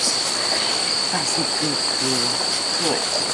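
Steady high-pitched chirring of crickets in late summer grass, with a few faint, short voice-like sounds over it.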